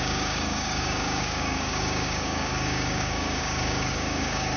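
An engine idling steadily, with an even, fast pulse that does not change.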